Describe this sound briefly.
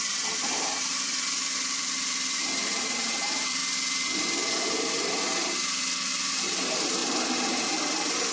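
Small electric motors whirring steadily, a continuous mechanical hiss with a faint high tone held through it.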